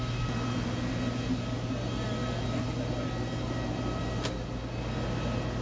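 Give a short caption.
Steady mechanical drone from a parked airliner and its ground equipment on the airport apron.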